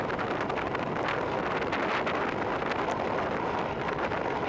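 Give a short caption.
Steady wind rushing over a handlebar-mounted camera's microphone as a road bike descends at speed.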